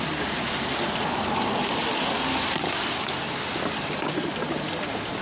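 Steady rain pattering on surfaces, with a few sharp light clicks over it.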